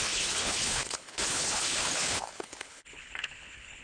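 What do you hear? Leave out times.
Angle grinder with a cutoff wheel slicing through steel angle iron.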